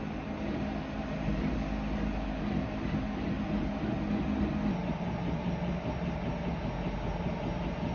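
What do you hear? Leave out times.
Home-built CoreXY 3D printer running a print: its stepper motors whine in a few steady tones that shift as the print head changes moves, over the steady hum of its cooling fans.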